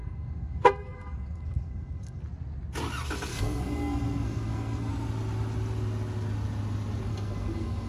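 Two short horn chirps from a 2021 Dodge Charger SXT, about a second apart. About two and a half seconds in, its 3.6-litre V6 starts and settles into a steady idle.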